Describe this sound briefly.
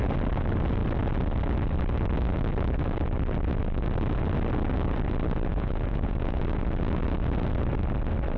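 Steady, loud rush of wind and propeller noise from a model airplane in flight, picked up and overdriven by its onboard camera's microphone.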